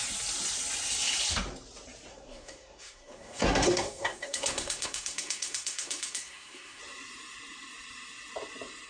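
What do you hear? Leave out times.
Kitchen work: pots and utensils knocking and clattering.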